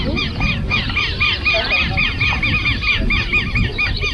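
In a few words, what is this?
birds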